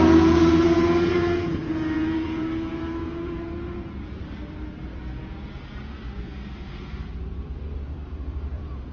Scarborough, UK - motorcycle road racing 2017 ... newcomers ...
New comers warmup ... Bob Smith Spring Cup ... Olivers Mount ... Scarborough ... 125 ... 250 ... 400 ... 600 ... 1000cc bikes and sidecars ... plenty of background sounds before the bikes arrive ... open lavalier mics clipped to sandwich box ... voices ... bird calls ...